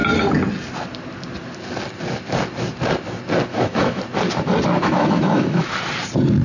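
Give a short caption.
Eggs being beaten in a glass bowl: rapid, clinking strokes in two spells.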